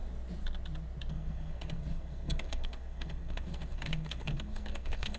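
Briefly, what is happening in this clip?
Typing on a computer keyboard: a run of quick, irregular keystrokes over a steady low hum.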